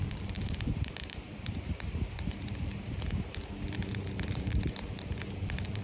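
Small wood fire burning in a perforated tin-can stove, crackling with irregular sharp pops and snaps. A low steady hum comes and goes underneath.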